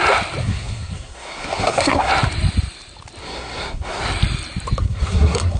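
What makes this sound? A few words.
water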